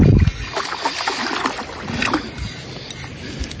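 A gust of wind on the microphone at the start, then faint water splashing and a few small clicks as a hooked bass is reeled in on light line.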